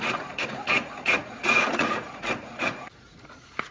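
HP printer printing a page: the print mechanism makes short whirring passes, about three a second, as the paper feeds out. It stops about three seconds in, and a single click follows near the end.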